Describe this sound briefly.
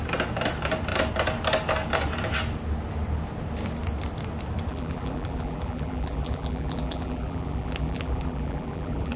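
Hands handling plastic skincare packaging.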